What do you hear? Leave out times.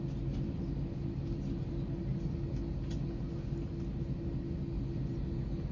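Airbus A321 cabin noise while taxiing: a steady rumble of the jet engines and cabin air with a constant hum, and a few faint ticks.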